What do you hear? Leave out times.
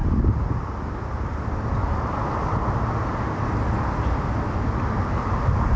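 Outdoor ambience: wind buffeting the microphone in low gusts.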